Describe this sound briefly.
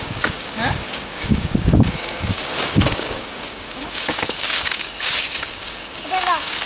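Rustling and crackling of dry cardboard, wire mesh and withered potato stems as a potato tower is pulled apart by hand.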